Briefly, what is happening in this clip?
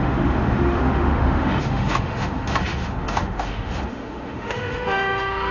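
A low steady rumble.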